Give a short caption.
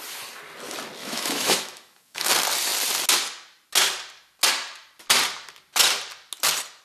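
A cardboard Lego set box is opened and its plastic bags of bricks are pulled out with rustling and a loud crinkle.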